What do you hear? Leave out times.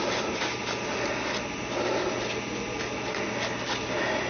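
Soft rustling and scraping as hands press and hold a glued block of green foam in place.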